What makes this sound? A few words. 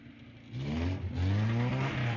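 car exhaust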